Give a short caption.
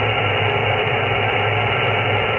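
Yaesu FT-901DM HF transceiver receiving on the 10 m sideband with no station transmitting: steady band-noise hiss from its speaker, confined to the narrow voice passband, with a low hum underneath.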